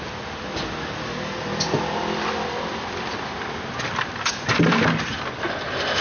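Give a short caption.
Street ambience with passing traffic, broken by scattered clicks and knocks.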